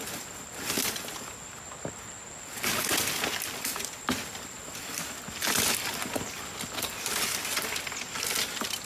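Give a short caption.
Dry sticks and dead branches snapping and crackling, with rustling leaf litter, as firewood is gathered and broken by hand. The snaps come irregularly.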